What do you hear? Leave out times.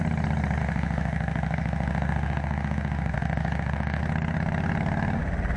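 Harley-Davidson V-twin engine running steadily as the motorcycle cruises on the road.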